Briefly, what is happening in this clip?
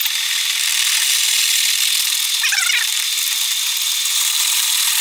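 A 20 mm twist drill boring into a cast aluminium billet turning in a lathe. The lathe runs.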